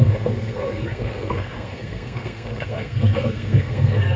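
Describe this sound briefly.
Indistinct chatter of people standing nearby, over an uneven low rumble that swells and fades.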